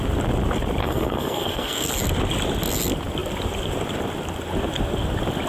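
Choppy water sloshing and lapping close to the microphone, with wind noise and two short hisses a little past the middle.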